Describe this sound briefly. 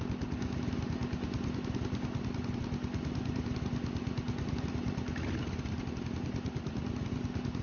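Custom cafe-racer motorcycles idling with aftermarket exhausts, a loud steady engine drone with rapid exhaust pulses.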